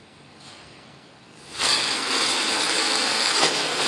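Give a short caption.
An FRC robot's frisbee shooter.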